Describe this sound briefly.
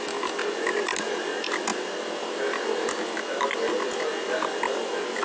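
Computer keyboard typing.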